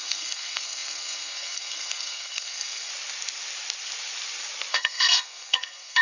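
Sliced onions, green chillies and curry leaves sizzling steadily as they fry in a metal kadai. About five seconds in, a steel ladle starts clinking and scraping against the pan and a plate as grated coconut is added.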